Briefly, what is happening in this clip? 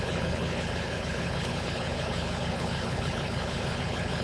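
A vehicle engine idling steadily, a constant low hum.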